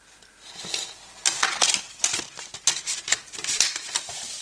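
Clicks and clacks of hard plastic as a Blu-ray digipak's clear disc trays are handled and a disc is worked off its hub, with one sharp click near the end.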